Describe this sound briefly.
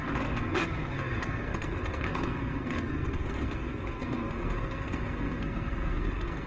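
Several motocross dirt bike engines idling and being revved on the starting line, the nearest one loudest, with rising and falling revs from time to time.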